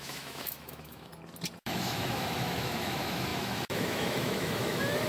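Steady car cabin noise, the engine running, heard from inside the car; it jumps louder about two seconds in.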